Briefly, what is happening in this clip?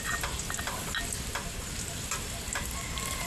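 Wooden chopsticks scraping and tapping against a small steel bowl and an aluminium wok as minced garlic in oil is scraped into the wok and stirred.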